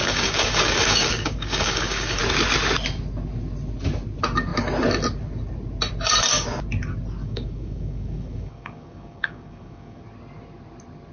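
Granola poured from a plastic bag into a glass dessert cup: a dense rattle of falling clusters with bag crinkle for about three and a half seconds, then a few shorter rattles. A short, sharp knock about six and a half seconds in is the loudest sound, followed by quiet with one faint tap.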